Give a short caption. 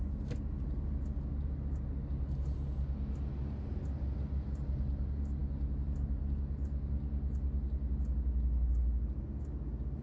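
Steady low rumble of road and engine noise inside a moving car's cabin at highway speed.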